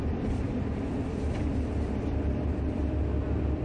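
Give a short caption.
Steady low engine and road rumble of a moving vehicle heard from inside its cabin, with a faint hum that fades in and out.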